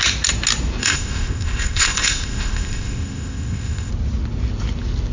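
Steel slide and frame of a Star Model BM 9mm pistol clicking as the slide is pulled back and worked into line with its notch: a quick run of sharp metallic clicks in the first second and two more about two seconds in.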